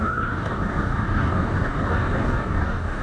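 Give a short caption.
Suzuki DR650's single-cylinder engine running steadily on the move along a gravel road, with road and wind noise.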